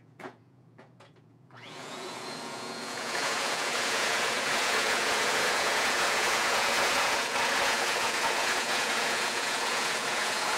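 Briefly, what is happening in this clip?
Bissell CleanView Compact Turbo upright vacuum switched on: a few clicks.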